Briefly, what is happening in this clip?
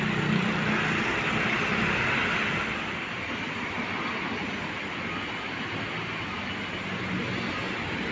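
Road traffic passing close by.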